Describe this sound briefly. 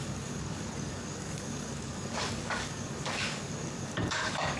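Wooden spoon stirring a simmering goat stew with coconut milk in a frying pan: a faint steady bubbling throughout.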